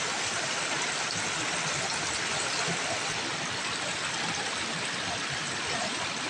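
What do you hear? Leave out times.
Creek water running steadily over rocks, with a few small clicks.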